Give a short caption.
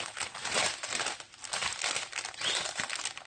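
Strip of small plastic zip bags holding round diamond-painting drills crinkling and crackling as it is handled, with a few brief pauses.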